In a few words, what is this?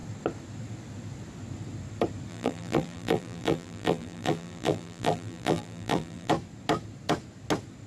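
hammer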